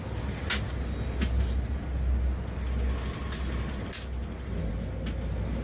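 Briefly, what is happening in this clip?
Motor yacht's engine running slowly, a steady low drone.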